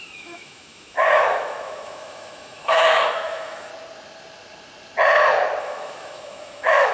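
Roe deer barking: four short, harsh barks about two seconds apart, each starting sharply and fading away.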